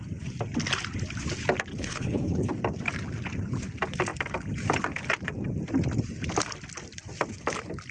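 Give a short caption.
Wind buffeting the microphone over water sloshing against a small wooden outrigger boat, with scattered knocks and rustles as a gillnet and its floats are handled against the hull.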